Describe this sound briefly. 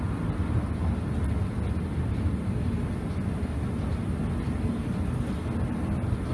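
Escalator running: a steady low rumble from its drive and moving steps.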